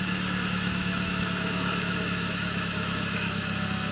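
Suzuki Sidekick off-road truck's engine running steadily at low revs as the truck crawls slowly forward on a muddy slope.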